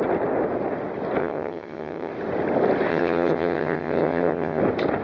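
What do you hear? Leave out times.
A sailing kayak rushing through choppy water in strong, gusty wind: water splashing along the hull mixed with wind buffeting the microphone.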